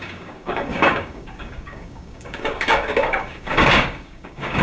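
Toys and game boxes being handled and put into plastic storage tubs: a few separate knocks and rattles, the sharpest about four seconds in.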